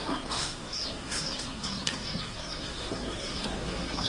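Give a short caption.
Farmyard chickens.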